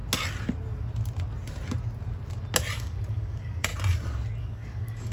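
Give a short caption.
Wooden spoon stirring tamarind through thick boiling sugar syrup in a metal pan, knocking and scraping against the pan a few times.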